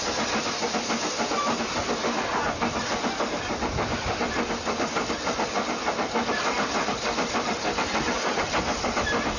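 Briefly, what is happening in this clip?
A narrow-gauge steam train passing at a distance, faint.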